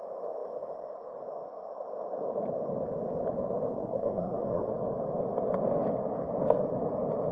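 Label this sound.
skateboard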